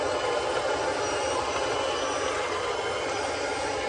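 A 1/10 scale RC crawler's electric motor and geared drivetrain whirring steadily as the truck pushes through muddy water.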